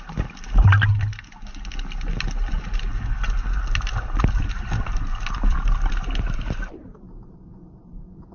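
Underwater sound of air bubbles: a loud low gurgling burst about half a second in, then a steady crackle of bubbling with many small clicks over a low rumble. The higher crackle drops away about six and a half seconds in, leaving only the low rumble.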